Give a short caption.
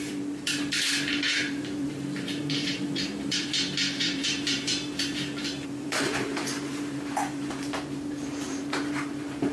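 Bicycle tyre and inner tube being worked onto a spoked aluminium rim by hand: irregular knocks, clicks and rubbing as rubber and rim clatter against the spokes.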